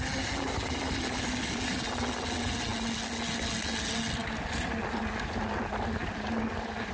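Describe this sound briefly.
Mountain bike on the move, recorded from a handlebar-mounted phone: a steady rush of tyre and wind noise with a low hum, broken by several sharp knocks and rattles.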